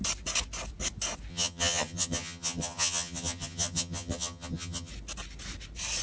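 Marker nib rubbing quietly on paper as letters are written, in quick short strokes, with one longer stroke about five and a half seconds in.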